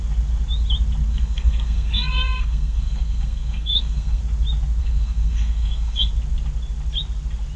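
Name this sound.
cat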